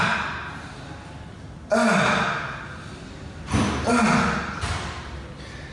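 A man's strained, breathy exhales, one with each dumbbell curl rep, about every two seconds, each starting loud and falling in pitch as it fades. They are the effort sounds of the last set of a 100-rep bicep curl burnout.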